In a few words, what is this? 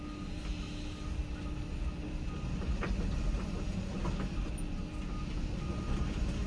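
excavator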